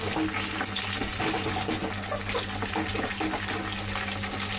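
Beaten egg sizzling and crackling in hot mustard oil in a karahi: a steady hiss dotted with many small pops.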